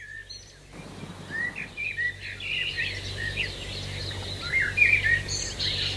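Dawn birdsong: many short rising chirps and whistles from several birds over a low steady hum, coming in after a moment of silence and slowly growing louder. Near the end a loud rushing noise cuts in.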